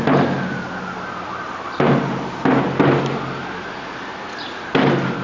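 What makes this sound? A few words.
drum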